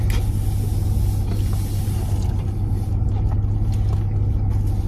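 Steady low hum of a car running at idle, heard inside the cabin, with a few faint clicks.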